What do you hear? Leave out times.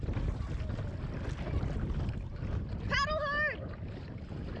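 Strong wind buffeting the microphone in a constant low rumble while a kayak paddle dips and splashes through choppy lake water.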